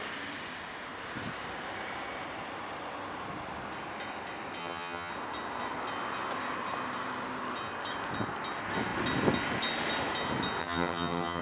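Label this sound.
crossing bell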